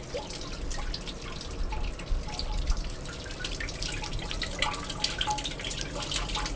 Orrtorget, Sollefteå, Rain dripping down through manhole cover
On the soundwalk day (on the World Listening Day) which happened to be a rainy one we indeed realized that rain is present very much in the soundscape, in different ways. As a starting point we did listen very closely to the water dripping down through the manhole cover at the Orrtorget square. The manhole cover is just by the house wall under a small roof where we found shelter from the rain. WLD